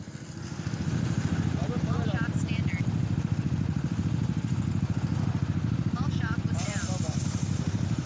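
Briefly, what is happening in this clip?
A Yamaha Aerox scooter running steadily.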